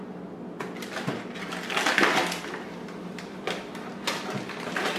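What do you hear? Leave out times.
A small cardboard box being handled and opened, its flaps and packing material rustling and crinkling, with sharp knocks and scrapes as it is moved and lifted out of a glass aquarium. A steady low hum runs underneath.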